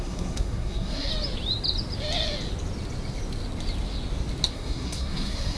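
Short bird calls over a steady low background rumble: a call about half a second in, another about two seconds in, and a louder one near the end, with a few faint clicks between them.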